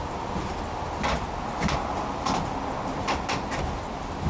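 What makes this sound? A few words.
footsteps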